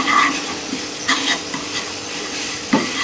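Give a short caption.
Garlic and pepper paste sizzling in hot oil in a small nonstick frying pan while a spatula stirs it, with frequent light scrapes and taps against the pan. The paste is being sautéed until fragrant.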